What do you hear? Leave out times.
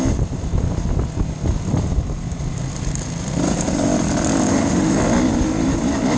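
Enduro motorcycle engine being ridden off-road, revving up and down with the throttle.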